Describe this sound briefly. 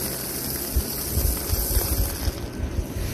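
Wind rumbling on the microphone under a steady high hiss.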